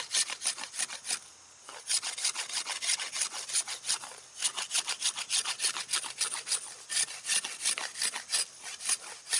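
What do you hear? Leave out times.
The 90-degree spine of a blade scraping bark off a green wooden shaft in quick, repeated rasping strokes, in runs broken by several brief pauses.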